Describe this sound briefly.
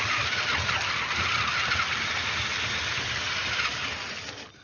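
Electric motor and gear drive of a radio-controlled crawler whining as it drives over gravel, the pitch rising and falling with throttle, with a rough rumble from the tyres on stones.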